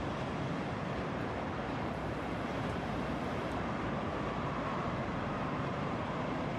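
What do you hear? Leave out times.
Steady outdoor roar of ocean surf and wind on the microphone.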